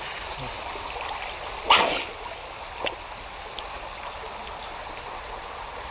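River water running steadily, with a brief splash about two seconds in and a fainter one about a second later.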